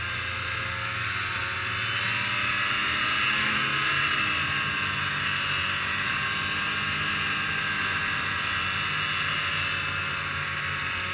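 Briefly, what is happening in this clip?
Snowmobile engine running at a steady trail speed, its pitch rising and falling gently, with the hiss of the machine moving over the snow.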